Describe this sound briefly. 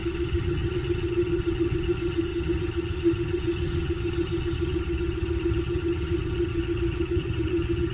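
John Deere 6930 Premium tractor's six-cylinder diesel engine running steadily, with a constant whine over a low drone.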